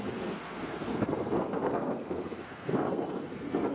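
Wind buffeting the microphone in gusts, over the wash of waves breaking on the shore.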